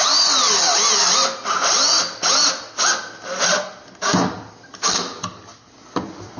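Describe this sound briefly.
Cordless drill-driver driving square-drive pocket-hole screws into soft wood.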